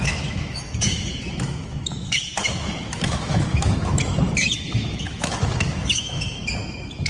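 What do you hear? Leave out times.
Badminton doubles rally: rackets striking the shuttlecock again and again, with sneakers squeaking and thudding on the wooden court floor.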